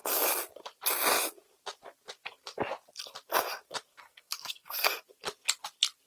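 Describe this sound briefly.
Close-miked chewing and crunching of cold mulhoe (raw seafood, vegetables and somen noodles in icy broth), mouthful after mouthful.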